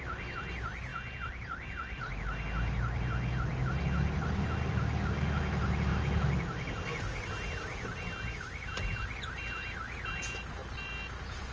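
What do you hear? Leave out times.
Heavy earthmoving machine's engine running steadily.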